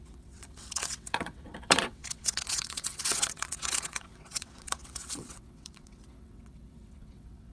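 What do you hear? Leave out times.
Foil booster-pack wrapper being torn open and crinkled by hand.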